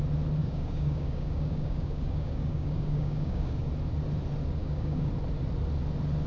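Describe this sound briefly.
Small motorboat's engine running under way, a steady low hum with several fixed tones.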